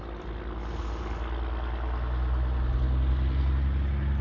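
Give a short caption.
An engine droning.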